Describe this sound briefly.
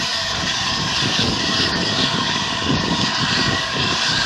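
LNER A3 Pacific steam locomotive Flying Scotsman moving slowly on the line, steam hissing steadily from its open cylinder drain cocks.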